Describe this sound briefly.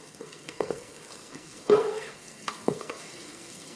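Electric hand mixer beating egg whites in a plastic bowl.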